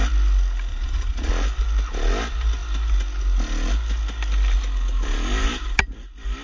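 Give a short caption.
KTM enduro dirt bike engine revving up and down continuously as it is ridden through tight single track.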